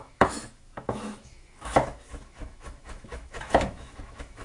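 Kitchen knives chopping on a wooden cutting board, cutting potatoes into pieces and mincing garlic: irregular knife strikes with a few louder knocks among many small taps.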